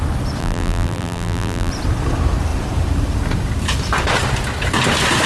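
Bricks and masonry crashing down as a section of a brick storefront façade is pulled down in demolition, with a few sharp cracks just before, about three and a half seconds in. The crash lasts about a second, over a steady low rumble of heavy machinery.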